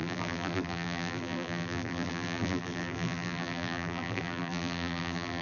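Steady low engine drone of a motorboat offshore, with wind noise on the microphone. The drone holds steady and drops away briefly near the end.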